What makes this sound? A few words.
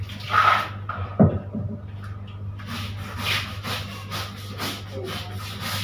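scrubbing brush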